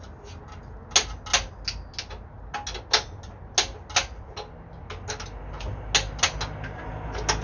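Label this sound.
torque wrench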